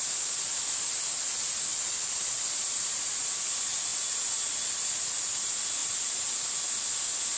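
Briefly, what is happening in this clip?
Corded electric drill running steadily at high speed, spinning a Ford 302 exhaust valve chucked in it while wet 220-grit sandpaper is held against it to polish it. It makes a loud, even hiss with a faint steady whine.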